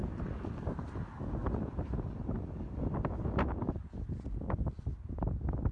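Wind buffeting a handheld phone's microphone, a loud uneven rumble, with a few short knocks and rustles in the second half from the phone being handled.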